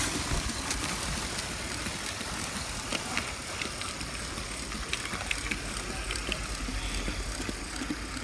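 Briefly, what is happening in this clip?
HO-scale brass 0-4-0 tank locomotive model and its train running along the track.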